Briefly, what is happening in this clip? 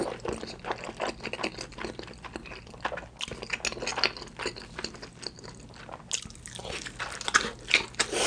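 Close-miked eating of black-bean-sauce instant noodles with spicy tuna and Spam: a steady run of wet chewing and mouth clicks, with a few louder bites.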